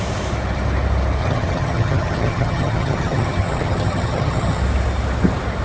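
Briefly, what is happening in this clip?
Caledonian Sleeper coaches rolling past on the platform road, a steady low rumble of wheels on rail.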